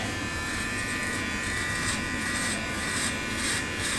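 Manscaped Lawn Mower 4.0 electric body trimmer running with a steady buzz, with short repeated rasps as it is drawn over body hair on the chest and belly.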